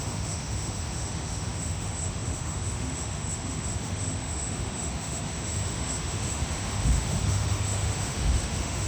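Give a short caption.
Insects chirping in a high, even, rapid pulse that keeps up throughout, over a low rumble with a few soft low thumps.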